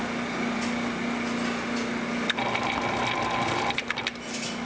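Electric doughnut-filling (injector) machine running with a steady motor hum. Past the middle a higher whine joins for about a second, and a few sharp clicks and knocks come near the end as the doughnuts are handled on the nozzles.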